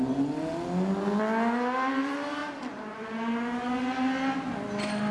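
A vehicle accelerating, its engine pitch rising for about three seconds, dropping briefly at a gear change, rising again, then dropping and holding steady. Two short high clicks sound about five seconds in.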